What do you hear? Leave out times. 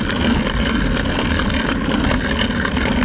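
Steady low rush of wind buffeting the microphone of a handlebar-mounted camera on a road bike riding at speed on asphalt.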